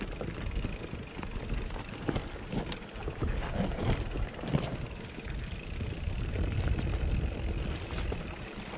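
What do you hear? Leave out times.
Mountain bike ridden down a rough, technical dirt singletrack: a continuous rumble and rattle of tyres, chain and frame over the trail, broken by sharp knocks as the wheels hit roots and rocks.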